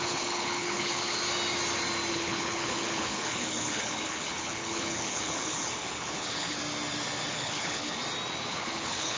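Table saw ripping a 2x4 lengthwise down the middle with the blade tilted to a 30-degree bevel. The blade cuts through the wood under load, a loud, steady sawing noise with a steady hum beneath it.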